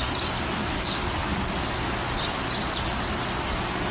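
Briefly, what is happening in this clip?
Birds chirping and twittering over a steady background hiss.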